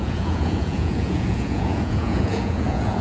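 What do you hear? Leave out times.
Freight train rolling past: a steady rumble of wheels on rail from loaded container flatcars, growing louder.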